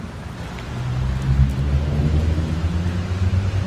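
A road vehicle's engine running close by: a low, steady rumble that grows louder about one and a half seconds in.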